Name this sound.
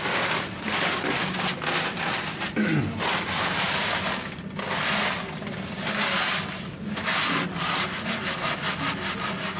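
scrubbing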